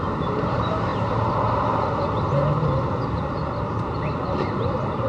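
Distant sports-car engines running under a steady outdoor hum of crowd and traffic, with faint scattered chirps.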